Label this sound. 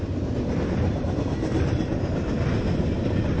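freight train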